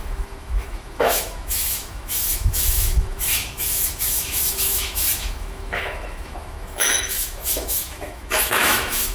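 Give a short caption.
Aerosol spray paint can hissing in many short bursts.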